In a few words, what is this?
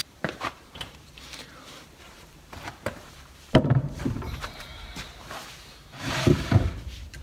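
cordless drill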